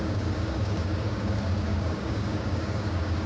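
A steady low hum with a hiss over it, under the soft trickle of chai poured from a saucepan through a metal tea strainer into mugs.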